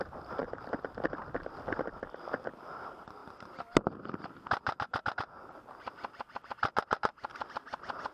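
Airsoft guns firing: a single sharp crack about three and a half seconds in, then two short rapid bursts of clicks at about ten shots a second. Softer irregular knocks come before them.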